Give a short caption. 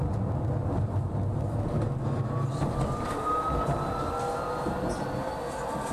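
Tram running on its rails, heard from inside the car: a steady rumble of wheels on track.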